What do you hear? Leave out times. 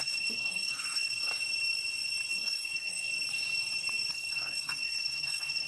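Steady, unbroken high-pitched drone of insects in the forest, one shrill tone with its overtones. Over it, scattered small clicks and scrapes of a knife whittling a stick and of corn husks being pulled off.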